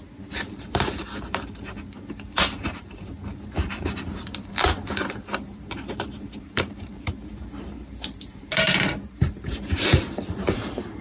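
Plastic trim clips and body pins being pried out of a Chevrolet Bolt EV rear seat back with a small hand tool: scattered sharp clicks and snaps, the loudest about two and four and a half seconds in. About eight and a half seconds in there is a short rough rustle as the seat fabric is pulled loose.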